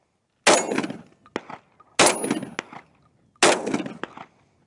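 Three shots from a Remington V3 TAC-13 12-gauge semi-automatic firearm fired one-handed, about a second and a half apart, each ringing briefly and followed by a fainter sharp knock.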